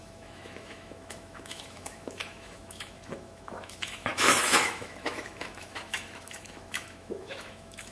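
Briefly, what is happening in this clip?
Someone eating tomato beef instant noodles.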